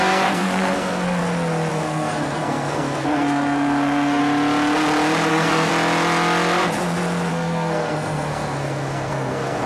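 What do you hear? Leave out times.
SAAB 900 race car's turbocharged four-cylinder engine running hard, heard from inside the cabin.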